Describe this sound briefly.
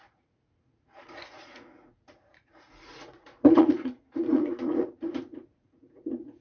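Hands working a plastic relay socket, wire ends and a small screwdriver: scattered clicks.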